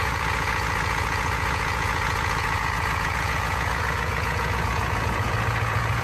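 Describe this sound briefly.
Ford F-250's 7.3 IDI V8 diesel idling steadily, running cold just after being started on ether because its glow plugs are not working.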